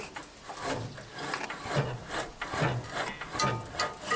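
Riding mower's engine being turned over by hand at the flywheel, in repeated rubbing, scraping strokes with dull thumps; the engine turns, so it is not seized.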